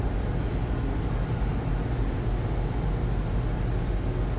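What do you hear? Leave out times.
Steady low drone of a fishing processor vessel's engines and deck machinery.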